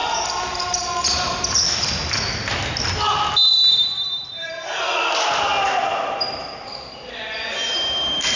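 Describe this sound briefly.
A basketball bouncing on a wooden court, with people talking and calling out through most of it, all echoing in a large sports hall.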